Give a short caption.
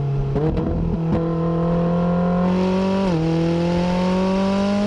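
Ferrari 458 Italia's high-revving 4.5-litre V8, recorded at the exhaust tips of a Capristo exhaust with the valves open, driving under load.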